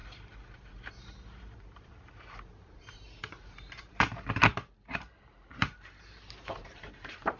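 Planner Punch Board's plastic handle pressed down to punch a hole through a sheet of paper: a quick cluster of sharp clacks about halfway through, then a single click about a second later, with light paper handling around them.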